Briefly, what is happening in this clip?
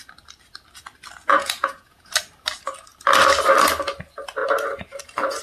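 Hard plastic toy housing being handled and shifted by hand.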